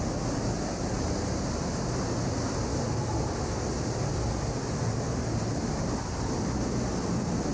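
Small waterfall pouring into a cave pool close by: a steady, loud rush of falling water.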